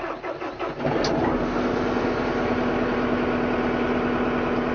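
Kubota M5-091 tractor's four-cylinder diesel engine cranking briefly and catching about a second in, then idling steadily with a constant low hum, heard from inside the cab.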